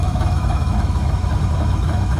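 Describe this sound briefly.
DeLorean DMC-12's V6 engine running steadily at idle, its first run after sitting unstarted for about three months.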